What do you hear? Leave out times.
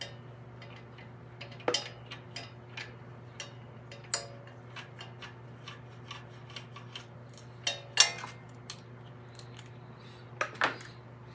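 Small metal hand tools clicking and tapping as they are handled and worked on a small engine's valve cover.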